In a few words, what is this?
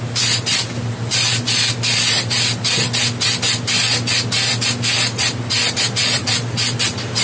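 spray can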